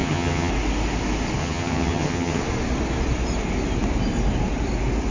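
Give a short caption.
Steady outdoor city noise: traffic on the street mixed with wind buffeting the microphone, heaviest at the low end, with no single sound standing out.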